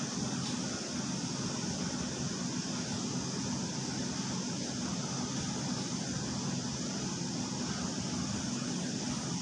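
Steady hum and rush of running machinery, unchanging throughout, typical of the machines at work in a commercial laundry.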